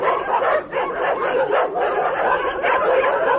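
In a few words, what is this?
dog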